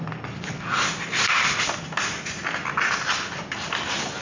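Paper rustling as the pages of a paperback book are handled and turned, in short irregular swishes, with one louder sharp rustle about one and a half seconds in.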